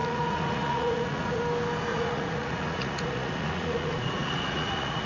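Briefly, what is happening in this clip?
Steady machine hum with several held tones and an unchanging level: background running machinery.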